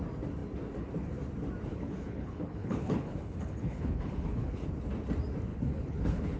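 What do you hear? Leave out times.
R68 subway car running along the track, heard from inside the car: a loud, steady low rumble of wheels on rail, with a few sharp clicks over rail joints.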